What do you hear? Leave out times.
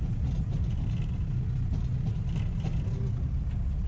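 Engine of an Ostrówek farm machine running steadily under work while its branch fork is lowered at a pile.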